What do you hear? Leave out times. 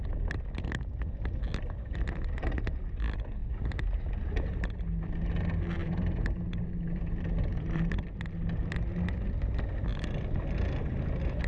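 Wind buffeting the microphone and water rushing past the hulls of a Hobie Cat 16 catamaran sailing fast, with frequent knocks and a low steady hum that comes and goes.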